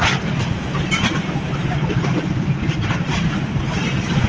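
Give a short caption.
Large ro-ro ferry's engines droning steadily as it manoeuvres in to dock, with irregular sharp clicks and knocks over the drone.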